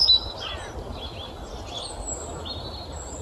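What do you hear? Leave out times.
Songbirds singing.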